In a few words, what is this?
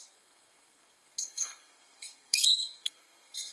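lovebird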